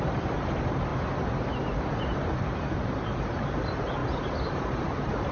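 Steady rush of flowing water, with a few faint bird chirps.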